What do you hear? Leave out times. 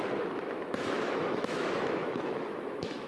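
Fireworks cake batteries firing in quick succession.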